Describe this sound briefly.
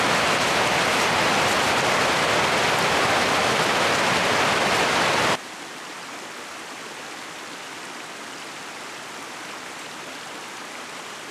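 Rushing river water, a steady noise without tones.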